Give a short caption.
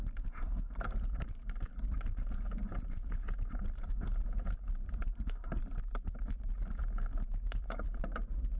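Wind rushing over the microphone of a camera on a Trek Remedy 9 full-suspension mountain bike descending fast on a rough dirt and stone trail, a steady low rumble. Dense, uneven clattering of the bike and its tyres over the bumps runs through it.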